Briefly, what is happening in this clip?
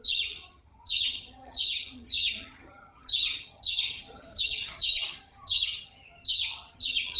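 Young budgerigar chirping over and over.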